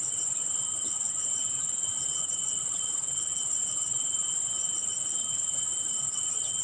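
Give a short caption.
Steady insect chorus of crickets or similar, holding several high shrill tones throughout.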